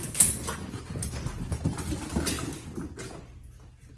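A cat and a corgi chasing each other through a house: quick, irregular patter and thuds of running paws on the floor, with a sharper knock about half a second in.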